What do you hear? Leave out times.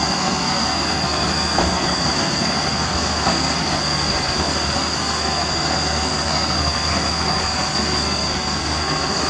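Doosan DX225LC crawler excavator working.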